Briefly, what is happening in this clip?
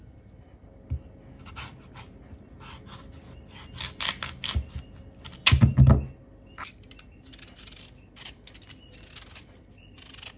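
A kitchen knife cutting through raw sweet potato and knocking on a wooden chopping board, in irregular cuts, taps and scrapes.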